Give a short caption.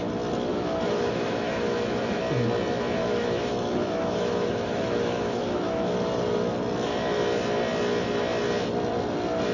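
Electric bench polishing motor running steadily with a stitched cloth buffing wheel, a silver piece held against the wheel to polish it. It makes a steady hum and whine, with a hiss on top that shifts now and then.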